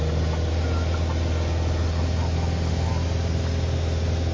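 Light single-engine aircraft's piston engine and propeller running steadily in flight, heard inside the cockpit as a loud, even, low drone.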